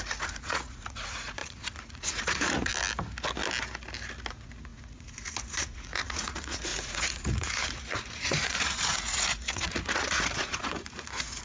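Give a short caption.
Cardboard and plastic packaging of a set of metal shower curtain hooks being torn and crinkled open by hand, with irregular rips and crackles throughout.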